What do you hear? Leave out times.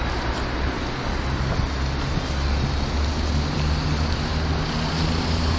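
Road traffic noise from cars on a city street.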